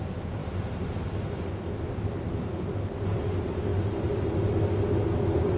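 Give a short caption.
Simulated Airbus A320 cockpit noise from a full flight simulator's sound system: a steady rumble of airflow and engine.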